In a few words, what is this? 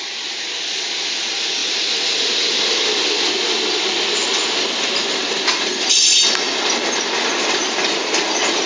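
freight train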